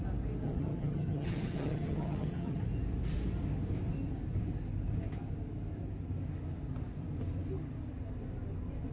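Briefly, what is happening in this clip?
Volvo B290R city bus engine running with a steady low drone, heard from inside the cabin.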